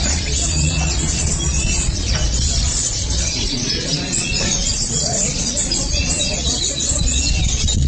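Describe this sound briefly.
Many caged konim songbirds chirping and twittering together in a dense high chatter.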